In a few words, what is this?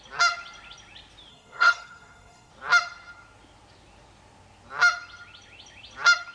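goose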